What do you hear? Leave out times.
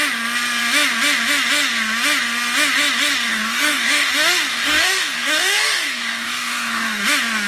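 Small two-stroke nitro glow engine of an Acme Conda RC car running on the bench, revved in quick throttle blips that rise and fall over and over, settling briefly to idle between them.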